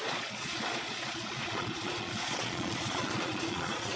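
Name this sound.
boat engine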